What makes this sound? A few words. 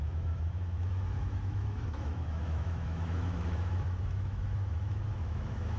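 truck engine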